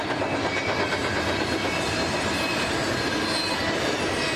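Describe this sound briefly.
BNSF intermodal freight train of double-stack and trailer cars rolling past: a steady, unbroken rumble of wheels on rail, with thin high-pitched tones over it.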